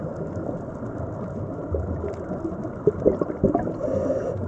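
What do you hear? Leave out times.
Underwater ambience picked up by a camera below the surface: a steady, muffled water wash.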